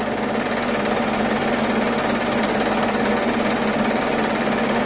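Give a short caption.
8 mm film projector running: a steady, unbroken mechanical clatter with a motor hum.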